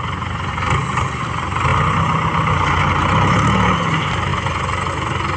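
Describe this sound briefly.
Diesel farm tractor engine running steadily as it pulls a disc harrow across a field.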